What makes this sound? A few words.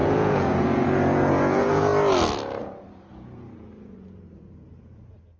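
car engine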